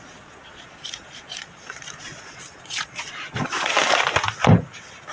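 Small curved applique scissors snipping fabric close to the stitching on a terry towel: faint, scattered snips at first. Near the end comes a louder rustle of the fabric and towel being handled, then a sharp click.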